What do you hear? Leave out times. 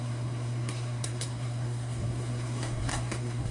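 Scattered light metallic clicks and clinks as small screws are handled and driven into a metal mounting block with a screwdriver, over a steady low hum.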